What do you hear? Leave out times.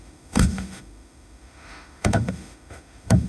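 Car interior light switch being clicked on and off repeatedly.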